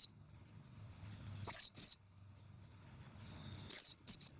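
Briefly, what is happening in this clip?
Oriental white-eye (pleci buxtoni) giving its double call.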